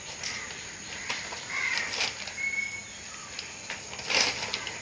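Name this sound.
plastic bag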